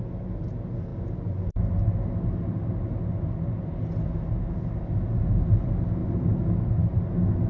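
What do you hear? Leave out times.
Maruti Suzuki Baleno heard from inside the cabin while driving: a steady low rumble of engine and road noise that swells a few times.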